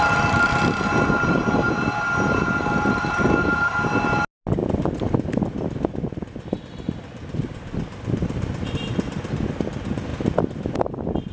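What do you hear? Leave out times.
A level-crossing warning alarm sounds steadily over passing motorbike traffic. After a sudden cut, the low rumble of an approaching diesel locomotive takes over.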